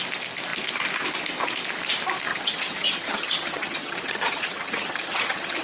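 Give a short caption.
Shih tzu puppies eating moistened kibble from steel bowls: a continuous patter of small wet smacking and chewing clicks from several mouths at once.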